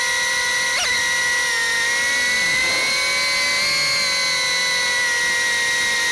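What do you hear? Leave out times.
A Beta75X 2S whoop quadcopter's four 11,000 KV brushless motors and 40 mm four-blade props whining steadily in flight, picked up by the onboard Caddx Turtle V2 camera's microphone. The pitch wavers slightly up and down.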